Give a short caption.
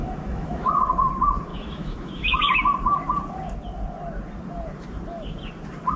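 Several birds calling at once: a steady low warbling chatter with many short high chirps scattered through it, and now and then a short, louder pulsed call.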